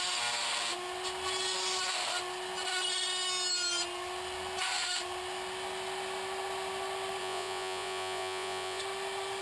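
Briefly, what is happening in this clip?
Dremel rotary tool with a cutoff wheel running with a steady high whine while an aluminium soda can is turned against it. The wheel grinds into the can in louder spells.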